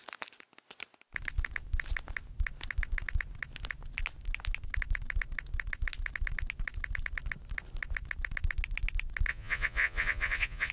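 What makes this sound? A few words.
clicks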